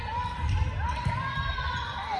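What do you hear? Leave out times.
Indoor volleyball rally: the ball is struck by hands and arms and thuds on the wooden gym floor, with players calling out, all echoing in a large hall.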